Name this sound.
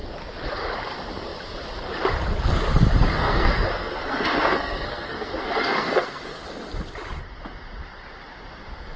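wind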